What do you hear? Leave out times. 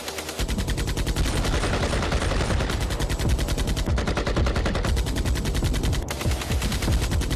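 Sustained automatic gunfire from several firearms, rapid shots running together almost without a break, with a couple of brief lulls past the two-thirds mark.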